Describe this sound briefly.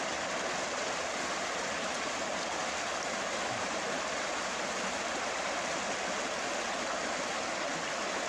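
Shallow river rushing over rocks: a steady wash of moving water.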